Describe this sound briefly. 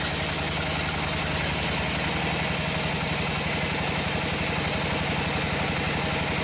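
Large band sawmill running steadily, its vertical band blade ripping lengthwise through a hardwood log.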